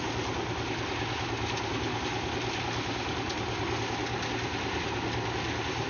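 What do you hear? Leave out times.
Portable concrete mixer running: its engine drones steadily while the drum turns a load of stones and cement, with a scatter of rattles from the aggregate inside.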